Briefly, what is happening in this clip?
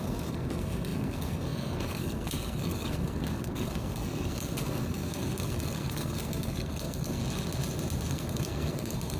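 Electric arc welding, scab patches being welded in place.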